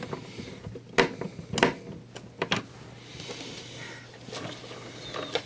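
Scattered sharp clicks and knocks as a screwdriver works a case screw and a CD player's sheet-metal chassis is gripped and turned on a workbench, with a soft rustle of handling between them.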